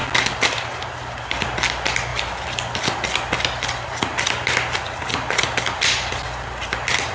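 A deck of tarot cards being shuffled by hand, the cards flicking and slapping against each other in quick, irregular clicks, over a steady low hum.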